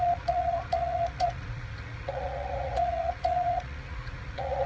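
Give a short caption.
Morse code sidetone from a transceiver: a steady tone of about 700 Hz keyed on and off in dits and dahs by hand on a Lionel J-38 straight key, sending the CQ call in repeated groups with pauses between them. Faint clicks come with the keying.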